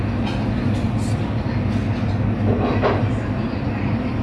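Steady low rumble of commercial kitchen equipment around the stove, with a short clatter about three seconds in as a plate is set on the pan.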